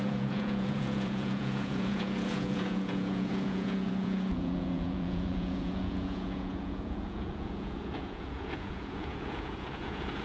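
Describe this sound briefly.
Yanmar 240 hp turbo diesel of an aluminium jet boat with a Hamilton jet drive, running at speed as a steady drone, with water rush and wind on the microphone.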